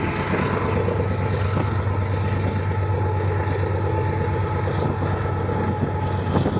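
Diesel locomotives hauling a freight train in the distance, a steady low engine drone.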